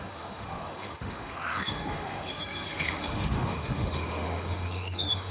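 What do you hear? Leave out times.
Small birds chirping and calling in short, scattered notes over a steady hiss.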